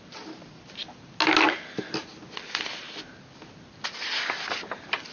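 Light handling noises from a comb and a sheet of paper: one sharp knock about one and a half seconds in, a few faint clicks, and a soft rustle near the end.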